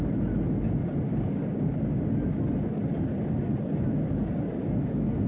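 Steady low rumble of a moving vehicle, heard from inside its cabin.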